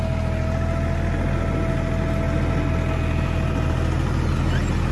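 Kioti compact tractor's diesel engine running at a steady speed as the tractor is driven, heard from the operator's seat, with a steady whine alongside that drops away about three and a half seconds in.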